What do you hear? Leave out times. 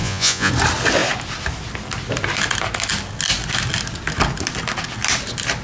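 Adhesive under a cracked tablet touch-screen glass giving way as a playing card is worked beneath it: an irregular run of crackling and sharp clicks, with a few louder snaps.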